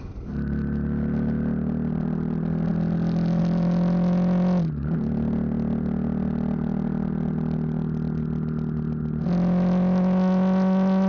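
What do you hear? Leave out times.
Bajaj Pulsar NS 160's single-cylinder engine running loud and close while riding, its pitch shifting with the throttle.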